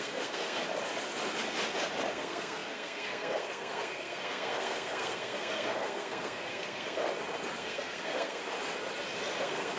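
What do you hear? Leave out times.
Empty covered hopper grain cars rolling past at speed, their wheels knocking in a steady clickety-clack rhythm over the rails under a continuous rumble and rush, with a steady high ring above it.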